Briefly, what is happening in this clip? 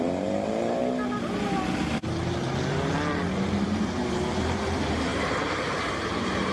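Tuned cars accelerating away one after another, their engines revving up through the gears in a series of rising pitch sweeps over a steady engine noise.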